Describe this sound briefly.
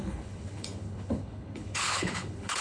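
Small steel idli cups knocking and clattering as steamed idlis are tapped out of them.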